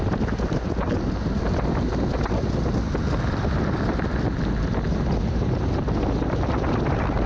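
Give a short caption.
Wind blasting the camera microphone during a high-speed downhill run, a heavy steady low rumble with a constant crackle from the road.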